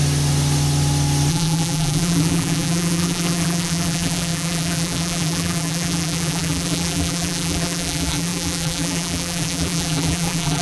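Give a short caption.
Tammermatic T700 car wash's turbo top high-pressure wash.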